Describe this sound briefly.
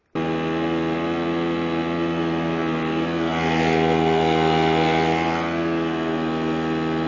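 Outboard motor pushing an inflatable PVC boat, running at a steady speed with an even engine tone.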